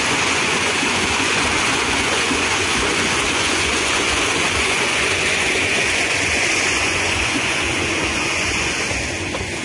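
Water pouring from a small man-made ledge waterfall and cascading down a rock-lined channel: a steady rushing splash that grows fainter over the last few seconds.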